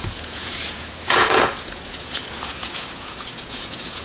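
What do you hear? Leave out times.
Steel hand-mixer dough hooks knocking against a glass mixing bowl.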